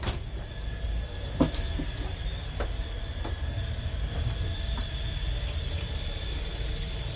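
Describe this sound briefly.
Steady rumble of a moving passenger train coach, with a few sharp clicks.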